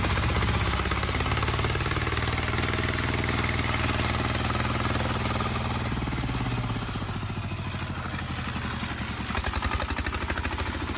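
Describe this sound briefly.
Horizontal single-cylinder diesel engine of a công nông farm truck chugging steadily as the two-wheel tractor drives over muddy ground, with some clatter.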